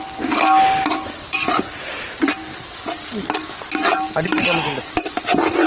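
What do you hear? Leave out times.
A ladle stirring and scraping a frying biryani masala of onions, tomatoes and ginger-garlic paste in a large cooking pot, with irregular scrapes and knocks against the pot, some ringing briefly, over a steady sizzle.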